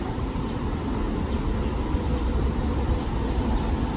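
Strong wind blowing across the microphone: a steady low rumble.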